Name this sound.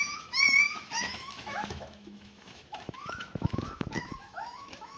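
puppy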